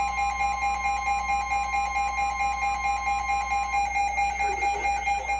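NOAA Weather Radio warning alarm: a steady alert tone that cuts off about three and a half seconds in, over a second steady tone and fast pulsing alarm beeps from a weather radio receiver. They are the alert tones for a Winter Storm Warning, with one station's broadcast running behind the other.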